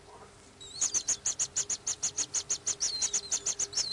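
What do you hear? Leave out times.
Common kingfisher chirping in the nest burrow.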